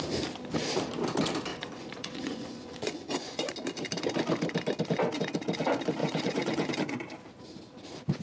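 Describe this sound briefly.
Steel chain and hydraulic pulling ram being rigged.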